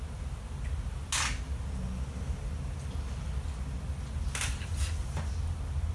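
A few brief soft swishes of fingertips rubbing powder eyeshadow onto the skin of the arm: one about a second in, then several more near the end. Under them runs a steady low hum.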